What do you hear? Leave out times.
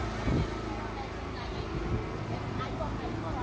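Busy town street: vehicle engines running and passing, with snatches of people's voices nearby.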